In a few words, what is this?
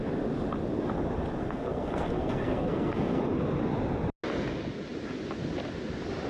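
surf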